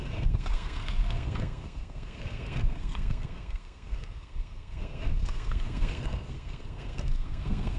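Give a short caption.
Wind buffeting the microphone over the rush and splash of river rapids around a paddled canoe.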